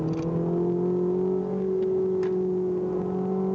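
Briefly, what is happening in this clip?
Ferrari 458 Italia's 4.5-litre V8 heard from inside the cabin on track.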